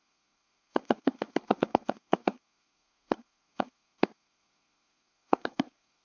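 Sharp clicks from pressing buttons on a screen. A quick run of about ten comes first, then three spaced clicks, then three in quick succession near the end.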